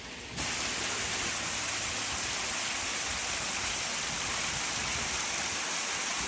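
Steady rushing noise of sea surf and wind at the shore, jumping louder about half a second in and then holding even.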